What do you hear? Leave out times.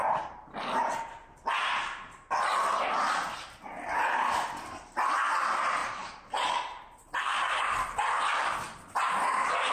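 Two Shiba Inus play-fighting.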